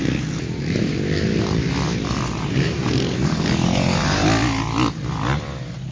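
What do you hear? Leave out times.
Motocross dirt bike engines revving and accelerating, their pitch rising and falling over and over with gear changes and throttle.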